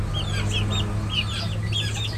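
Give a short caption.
A pen of young chicks peeping and chirping, many short high calls overlapping continuously, over a steady low hum.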